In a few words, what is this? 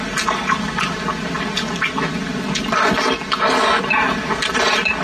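slurping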